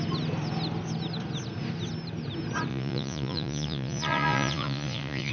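A cage full of baby chicks peeping nonstop: many short, high, falling peeps overlapping one another.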